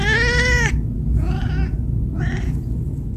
Sound effects > Animals
ANMLCat-Samsung Galaxy Smartphone, MCU Meowing, X3 Nicholas Judy TDC
A cat meowing three times.